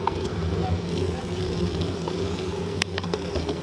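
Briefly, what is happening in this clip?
Steady rumble of a bicycle ride on city asphalt picked up by an action camera riding along: tyre noise and wind on the microphone.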